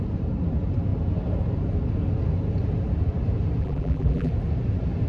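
Steady low rumble of road and engine noise inside the cab of a moving truck.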